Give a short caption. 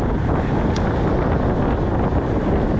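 Wind buffeting a GoPro microphone mounted on a road bike moving at riding speed: a steady low rumble of rushing air.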